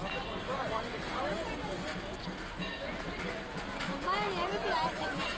Mumbai, Dadar Central, Taxis station
India, Mumbai, Railway station, binaural